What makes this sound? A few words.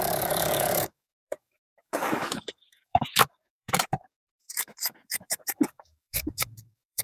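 scissors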